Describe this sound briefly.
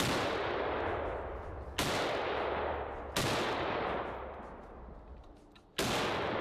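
Beretta BM-59 Paratrooper rifle firing 7.62 NATO semi-automatic.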